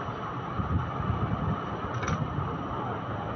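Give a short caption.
Hands working the baby walker's fabric seat and plastic frame: soft rustles and a few low bumps over a steady background hum.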